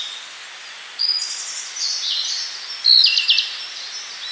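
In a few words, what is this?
bird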